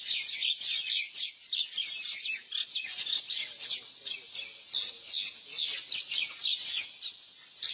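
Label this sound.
bird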